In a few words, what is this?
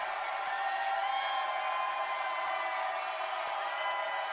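crowd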